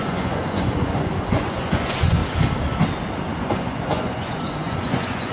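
Rumble of a train running away along the track after passing through at speed, with scattered clicks of wheels over rail joints and a brief swell of hissing noise about one and a half seconds in.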